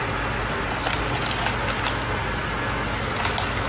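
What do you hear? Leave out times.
A steady hiss with a low hum under faint, scattered plastic clicks as a CSM Kabuto Zecter toy belt is handled and turned over.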